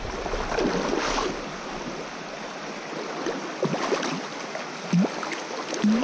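Shallow river current rushing steadily, with a few short splashes from a hooked trout thrashing at the surface as it is played towards the landing net.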